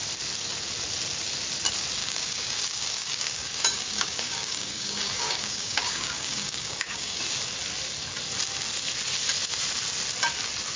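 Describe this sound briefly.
A5 wagyu sirloin and browned fat sizzling steadily on a hot steel teppanyaki griddle. A few sharp clicks and scrapes come from the knife and spatula meeting the steel plate as the steak is sliced.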